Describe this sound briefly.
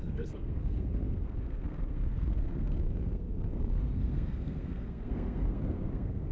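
Wind buffeting an action camera's microphone in paraglider flight.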